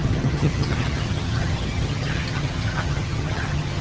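Light wind buffeting the microphone outdoors, an uneven low rumble, with a few faint short high sounds over it.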